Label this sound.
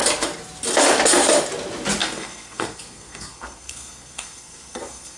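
cutlery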